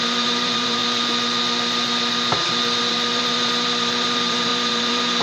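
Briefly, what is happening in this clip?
Homemade 3D printer's stepper motors whining steadily as the print head moves, over a steady hiss.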